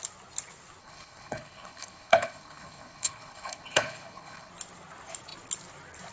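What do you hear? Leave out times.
A spatula scraping and knocking against a pan while minced mutton is stirred and sautéed.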